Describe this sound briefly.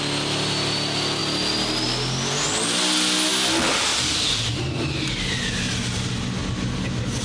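Twin-turbocharged SML race engine making a full-throttle dyno pull.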